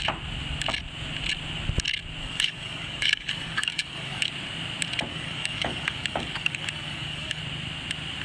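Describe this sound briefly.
Scattered, irregular sharp knocks of hammering on the timber of a wooden boat hull under construction, over a steady high-pitched drone.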